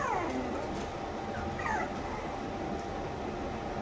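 Toy poodle puppy whimpering: two short calls that fall in pitch, one at the start and a shorter one about two seconds in.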